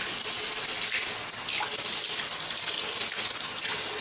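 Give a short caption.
Tap running steadily into a washbasin while water is cupped in the hands and splashed onto the face, several short splashes over the flow.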